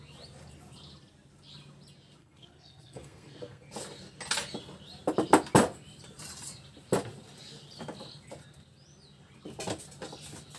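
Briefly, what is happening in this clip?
Irregular metal clicks and clinks from a homemade screw puller pressing the shaft out of an e-rickshaw BLDC motor's magnet rotor: the nut and bar turning on the threaded rod and knocking against the steel frame.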